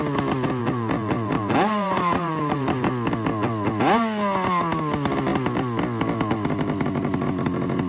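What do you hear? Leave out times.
Kawasaki 550cc two-stroke engine being revved over and over: about ten sharp throttle blips, each a quick jump in pitch that slides slowly back down as the engine winds off.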